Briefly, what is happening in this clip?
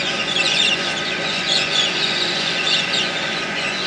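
A flock of galahs calling non-stop, a dense chatter of many short, high screeches, over a steady mechanical hum.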